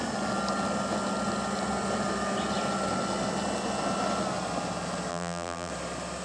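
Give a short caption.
Twin motors and propellers of a radio-controlled Cessna 310 model plane taxiing at low throttle, a steady hum that rises slightly early on and eases off later.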